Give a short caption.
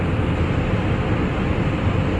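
Steady jet engine and airflow noise inside an airliner cabin, heard beside the underwing turbofan, with a constant droning hum.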